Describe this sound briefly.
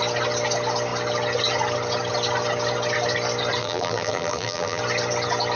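Aquarium pump running with a steady hum, under a constant fine bubbling and trickling of water in the tank.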